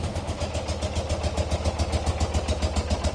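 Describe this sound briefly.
1990 BMW R100 GS Paris Dakar's air-cooled flat-twin boxer engine running.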